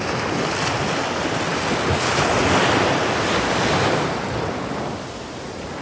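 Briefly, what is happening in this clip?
Sea waves breaking on the shore.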